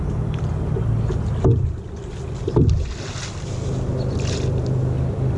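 A small engine running steadily with a low hum, broken by two sharp knocks about a second apart near the middle.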